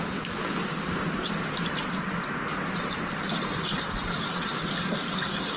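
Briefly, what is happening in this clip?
Gasoline pouring from a plastic gas can through a funnel into a snowblower's fuel tank: a faint, steady trickle with a few light clicks now and then.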